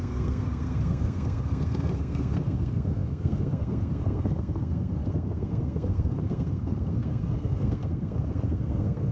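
Riding a motor scooter along a road: wind rushing steadily over the microphone, with the scooter's engine running underneath.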